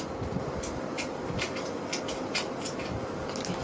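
Small plastic bag of metal craft pieces being handled: scattered light crinkles and clicks at irregular intervals over a faint steady hum.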